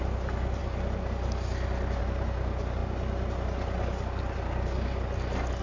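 Steady low rumble of a fishing boat's engine running, with a faint steady hum above it.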